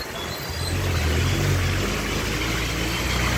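Engine of a small Tata Ace mini-truck running close by, a low rumble that grows louder about half a second in as it draws near.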